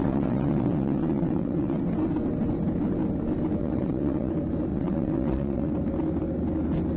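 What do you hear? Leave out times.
Motorcycle engine running steadily under way, recorded on the bike, with road and wind rush. A few short sharp knocks come now and then.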